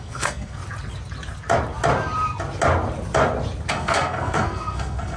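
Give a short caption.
Short, sharp calls from farm animals in a pen with piglets and a chicken.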